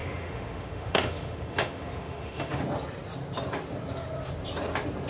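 Steel spoon clinking and scraping against a stainless steel saucepan as milk is stirred on the stove: a few light clicks, the sharpest about a second in and just under two seconds in, over a steady low hum.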